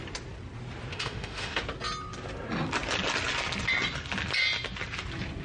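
Gift wrapping and bags crinkling and rustling as presents are handled, with many sharp clicks. The noise is busiest and loudest from about the middle of the stretch.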